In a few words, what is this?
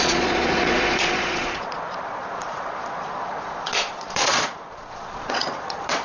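MIG welder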